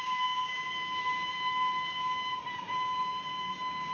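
Darjeeling Himalayan Railway toy train's locomotive whistle held in one long steady high note, wavering briefly twice, over the low rumble of the train running.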